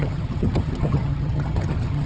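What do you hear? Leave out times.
Water lapping and slapping against the hull of a bass boat.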